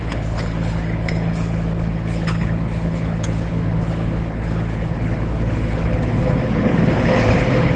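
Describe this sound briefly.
Hand tools clinking on the steel nuts and strap clamps as a connecting rod is clamped down on a boring machine table.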